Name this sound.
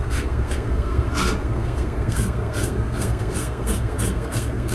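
safety razor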